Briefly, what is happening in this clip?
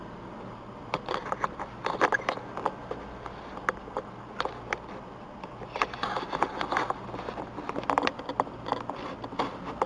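Handling noise around an open desktop computer case.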